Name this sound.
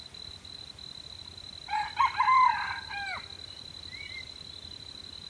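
rooster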